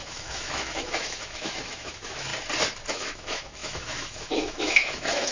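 Thin plastic bags crinkling and rustling in the hands as vinyl figures are unwrapped from their packaging, in irregular crackles with a louder crackle at the start.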